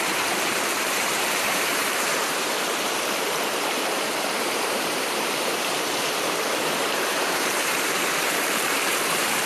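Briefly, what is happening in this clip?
Shallow, rocky creek running over and between stones.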